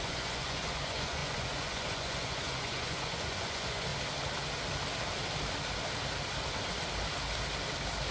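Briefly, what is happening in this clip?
Small waterfall on a stream, water pouring and splashing in a steady, unbroken rush.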